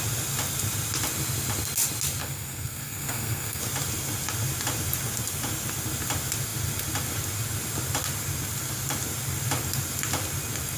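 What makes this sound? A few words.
wood fire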